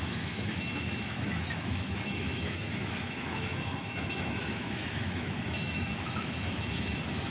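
Freight train of covered hopper cars rolling past close by: a loud, steady rumble of steel wheels running on the rails.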